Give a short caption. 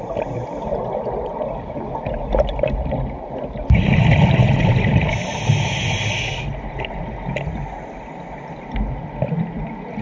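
Scuba diver breathing through a regulator, heard underwater.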